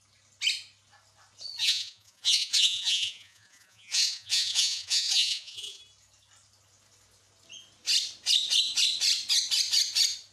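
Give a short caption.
Javan myna calling in a chattering string of harsh squawks and short whistled notes.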